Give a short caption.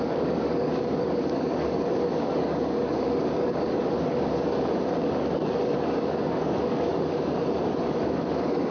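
Steady cabin roar of an Airbus A320 in flight, heard from a window seat over the wing: engine noise and airflow, with a steady hum running through it.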